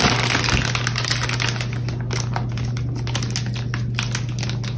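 Plastic bag of mozzarella cheese crinkling as the cheese is shaken out over a pizza, with light scattered ticking. A faint steady low hum runs underneath.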